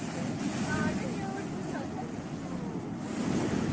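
Debris flow of mud and rock surging down a mountain stream channel, a fresh surge arriving: a steady, low rushing rumble.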